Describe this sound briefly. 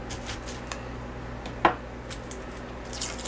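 Knife cutting through a raw onion onto a plastic cutting board.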